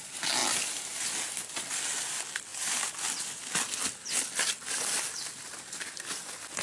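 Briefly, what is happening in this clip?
Dry bamboo leaves and stems rustling and crackling as someone pushes through a bamboo thicket and handles freshly cut bamboo shoots, with many sharp irregular snaps and crunches.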